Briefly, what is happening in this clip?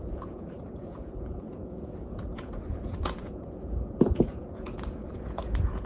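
Toy packaging being handled and opened by hand: scattered rustles, crinkles and sharp clicks.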